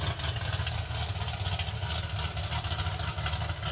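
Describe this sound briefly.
Lowered 1967–72 Ford F-series bumpside pickup's engine idling as the truck creeps past, a steady low exhaust note from its side-exit pipes.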